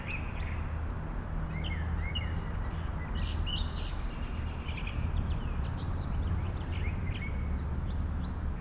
Alpharetta Hwy, Roswell, GA, USA - Birds & Traffic In Roswell Professional Park
Birdsong in the middle of a small business park. I was present in this location to drop off vintage audio equipment to a repair shop, and these are the sounds that could be heard just a few shops down. Traffic sounds can be heard from the nearby Alpharetta Highway, and an HVAC fan can be heard to the right. Other sounds can be heard from the surrounding buildings. EQ was done in post to reduce rumble.
[Tascam DR-100mkiii & Roland CS-10EM binaural earbuds w/ foam covers & fur]